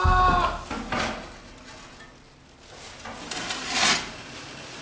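Black plastic garbage bag rustling as it is handled, with a low thump near the start and a brief, louder swish about four seconds in.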